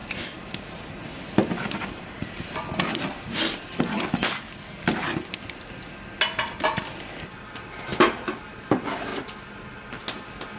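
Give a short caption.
Irregular metal clinks and knocks from a stainless steel samovar being handled and set up, mixed with the snaps and knocks of kindling wood.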